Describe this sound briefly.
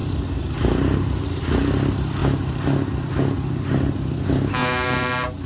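Truck air horn.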